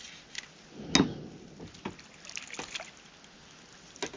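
Scattered sharp knocks and clicks, the loudest a heavier thump about a second in, from handling tackle while a hooked snook is being fought.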